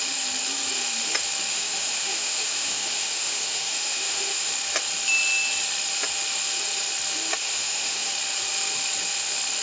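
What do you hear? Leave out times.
Lego container crane test rig running its motorised lifting cycle: a steady high whirring of small motors and gearing, with scattered clicks and two short high beeps.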